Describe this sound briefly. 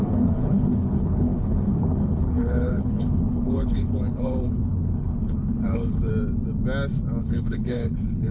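Honda Civic Type R (FL5) 2.0-litre turbocharged four-cylinder heard from inside the cabin on a standing-start launch.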